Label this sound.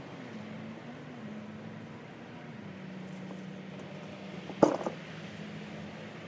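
hum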